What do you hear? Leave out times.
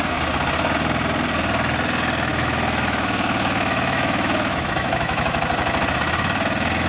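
Arctic Cat Prowler 700 XTX utility vehicle's engine idling steadily, close by.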